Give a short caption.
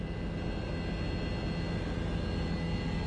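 Helicopter in steady cruise heard from inside the cabin: a loud, even drone of engine and rotor with a steady high whine over it.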